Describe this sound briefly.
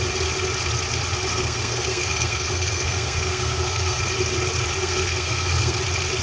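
Top-loading washing machine heard from inside its tub: a steady mechanical hum with a few constant tones, growing slightly louder, while the drum and agitator stay still.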